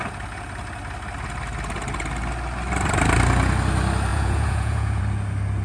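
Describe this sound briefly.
Ursus C-360 3P tractor's three-cylinder Perkins diesel engine working under load as it pulls a six-furrow plough, a steady low drone.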